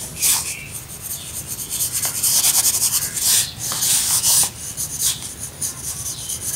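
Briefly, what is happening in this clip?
Pencil sketching on paper.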